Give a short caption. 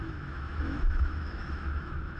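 Off-road motorcycle engine heard from an onboard camera, its revs rising and falling continually with the throttle over a rough dirt track, with heavy low rumble and rattling from the bumps.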